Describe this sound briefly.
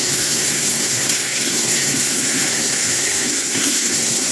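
Water running steadily from a tap into a sink, with a few faint knocks.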